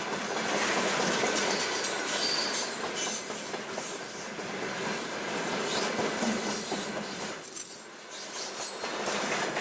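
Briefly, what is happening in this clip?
Railway tank cars of a long freight train rolling past close by: a steady noise of wheels clattering on the rails, with brief high-pitched wheel squeals coming and going.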